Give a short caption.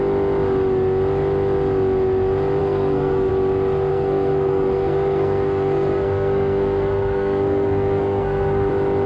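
Racing jet boat's engine running hard at a steady, high pitch, heard from on board.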